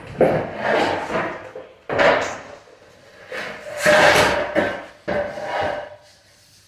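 Laminate flooring planks sliding and knocking against one another as they are sorted through and lifted from a pile: four short clattering, scraping bursts, the loudest about halfway through.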